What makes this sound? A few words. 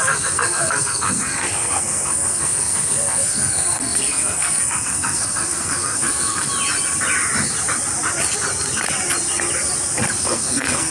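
dog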